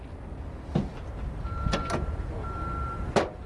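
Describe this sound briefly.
Scattered sharp metal clanks and knocks of tools and parts at a van's engine bay during engine removal.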